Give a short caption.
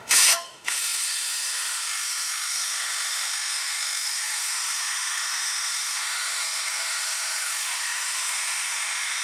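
Cordless impact wrench driving the forcing screw of a C-frame ball joint press to seat a new upper ball joint in the control arm.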